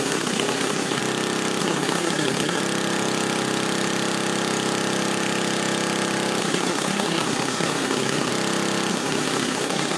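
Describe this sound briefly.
1977 Briggs & Stratton Model 8 3 hp single-cylinder engine running steadily on its water pump, fitted with a new muffler, at a speed the owner finds a little high.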